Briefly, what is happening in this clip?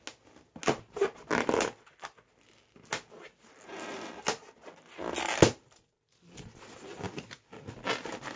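Fingernails scratching, picking and rubbing at inflated latex balloons, with a few sharp pops standing out as the loudest sounds.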